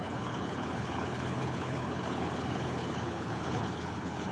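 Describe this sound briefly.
Steady drone of heavy machinery running, with a low hum under it.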